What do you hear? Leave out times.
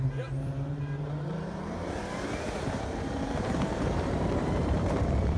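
Cars accelerating flat out side by side: an engine note climbs steeply.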